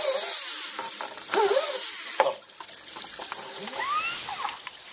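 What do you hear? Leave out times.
Cordless drill-driver backing screws out of the boards of a wooden box trap, running in repeated short bursts with a whine that changes pitch as each burst starts.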